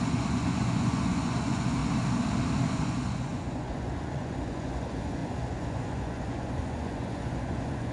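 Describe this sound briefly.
Boeing 727's Pratt & Whitney JT8D turbofan engines running at ground idle, a steady rushing noise with a thin high whine.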